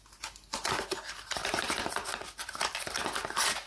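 Small cardboard box of a skincare serum being opened and handled: a sharp snap about a second in, then a couple of seconds of rustling and scraping of the packaging.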